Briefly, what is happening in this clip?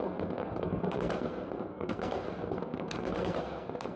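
Many fireworks going off at once: a dense, continuous barrage of rocket bangs and crackle, with some bursts close by.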